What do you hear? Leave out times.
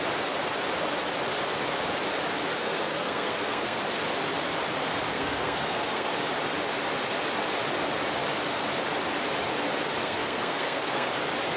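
Heavy rain falling on corrugated metal roofing, together with floodwater flowing fast down a street: one loud, constant hiss.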